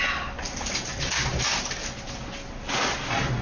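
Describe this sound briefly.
Hockey trading cards being handled and sorted by hand: a few sharp snaps and slaps of cards.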